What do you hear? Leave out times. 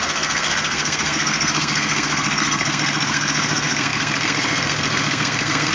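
Volvo D24T 2.4-litre inline-six turbodiesel, running on a test stand out of the car, idling steadily.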